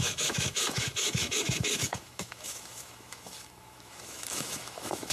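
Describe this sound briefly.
A coarse-toothed folding saw cutting through a hard wooden staff pole to shorten it, in quick back-and-forth strokes.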